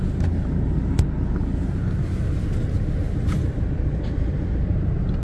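Steady low rumble of a car driving slowly, heard from inside the cabin, with one sharp click about a second in.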